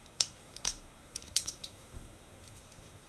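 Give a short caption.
Irregular light clicks and scrapes of a small circuit board, a plastic battery holder and AA batteries being handled as the batteries are fitted, in small clusters.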